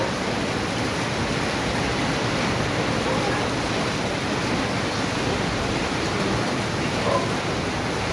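Heavy rain pouring steadily onto a corrugated metal roof and the surrounding foliage, with water running off the roof edge: a dense, even hiss that does not let up.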